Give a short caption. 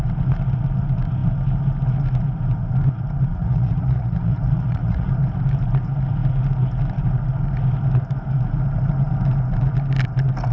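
Steady low wind rumble on the microphone of a bicycle-mounted action camera, mixed with the hiss of tyres on the asphalt while riding along at speed.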